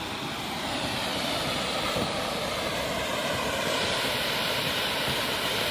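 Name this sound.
firework fountain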